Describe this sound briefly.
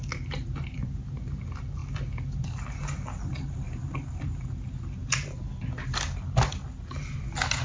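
A person chewing crispy fried chicken wings.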